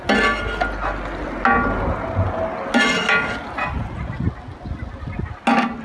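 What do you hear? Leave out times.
Metal spatula scraping and clanking against a hot plancha griddle and a ceramic baking dish as grilled plums are scraped up and tipped onto the quails, about seven sharp ringing scrapes spread across the stretch, over a faint sizzle.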